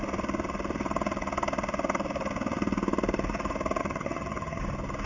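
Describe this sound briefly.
Helicopter flying overhead with a slung load of stone.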